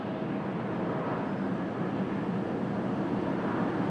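Jet engines of a Boeing 787-9 Dreamliner at takeoff power during the takeoff roll and rotation. The engine noise is steady and grows slowly louder.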